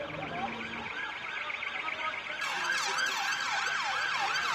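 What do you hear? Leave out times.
Police car siren on its fast yelp setting.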